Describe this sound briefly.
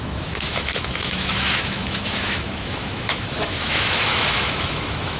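Light handling sounds.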